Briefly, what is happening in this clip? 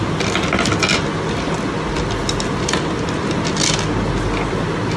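Light clicks and clinks of small hard objects being handled.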